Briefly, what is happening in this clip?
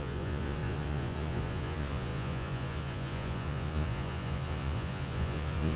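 Duramax LBZ 6.6 L V8 turbodiesel idling steadily, heard up close with the hood open.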